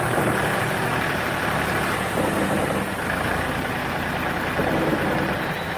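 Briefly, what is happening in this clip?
Tractor diesel engine running steadily while its hydraulics raise a loaded tipping trolley.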